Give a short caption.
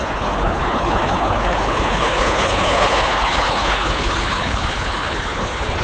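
Steady city road traffic from the riverside street, a wide hiss and low rumble.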